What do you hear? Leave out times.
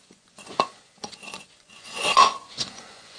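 Steel winch parts (a shaft, a drum and wire cable) being handled on a concrete floor.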